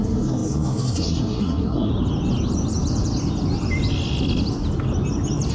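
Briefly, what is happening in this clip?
Several birds chirping and singing over a steady low rumble of outdoor background noise.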